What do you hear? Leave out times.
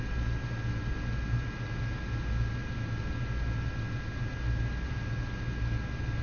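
Opened hard drive spinning its platter while the read/write head grazes over a scratch cut into the platter, a steady buzzing with a constant high whine above it. The drive cannot read the damaged platter and keeps retrying, with the head at risk of a crash.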